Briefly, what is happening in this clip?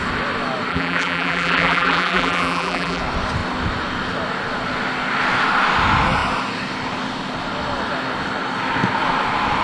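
Road traffic passing on the highway.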